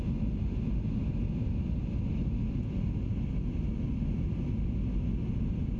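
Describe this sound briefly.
Aircraft in flight: a steady, low rumble of engine and airflow noise that holds even throughout.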